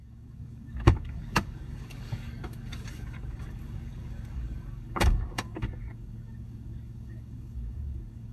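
A car idling, heard from inside the cabin as a steady low hum. A couple of sharp knocks come about a second in, and a louder thump with a few clicks comes about halfway through.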